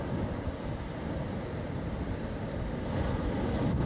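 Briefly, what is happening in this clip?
Rough sea waves breaking and washing in a steady roar, with strong wind rumbling on the microphone.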